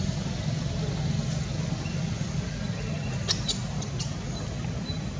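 A newborn monkey gives a quick run of four or five short, high squeaks a little past the middle, while its mother handles it. A steady low rumble runs underneath.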